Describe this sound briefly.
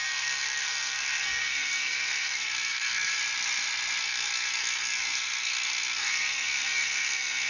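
Miya Epoch 800 electric fishing reel's motor driving the spool: four short bursts.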